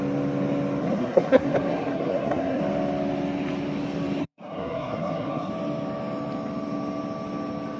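Speedboat engine running at speed, a steady drone with a constant pitch. The sound drops out for a moment about four seconds in, then the drone carries on.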